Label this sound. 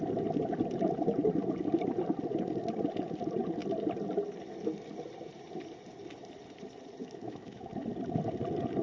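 water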